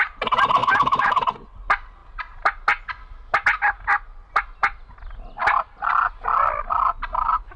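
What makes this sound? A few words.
turkey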